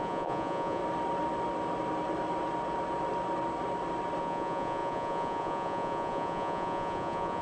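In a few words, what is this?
background noise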